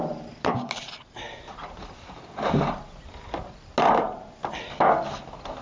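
A series of knocks and thuds on a wooden roof ladder and steel roofing panels as someone climbs up the roof: a sharp knock just after the start, a click, then several heavier thuds about a second apart.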